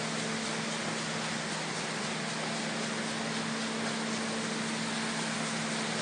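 Bobst Media folder-gluer running at production speed: a loud, steady machine noise with a constant hum underneath.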